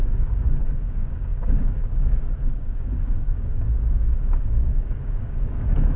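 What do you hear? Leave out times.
A 2018 Jeep Compass Trailhawk driving slowly up a gravel road, heard inside the cabin: a steady low rumble of road and engine noise with scattered small ticks and knocks from the tyres on the gravel.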